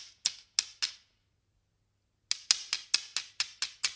erkrath, neandertal, altes museum, steinzeitwerkstatt - steinzeitwerkstatt - markasit und feuerstein
klänge in der steinzeitwerkstatt des museums neandertal - hier: bearbeitung von markasit gestein mit feuerstein
soundmap nrw: social ambiences/ listen to the people - in & outdoor nearfield recordings, listen to the people